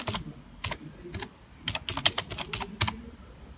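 Computer keyboard being typed on: quick runs of key clicks with short pauses between them.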